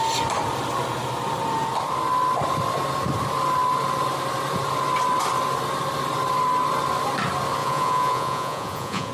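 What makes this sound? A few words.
machine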